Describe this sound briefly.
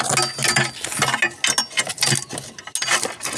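Irregular metallic clicks and rattles from hand tools and seat-bracket hardware being worked into place, some of them ratchet-like.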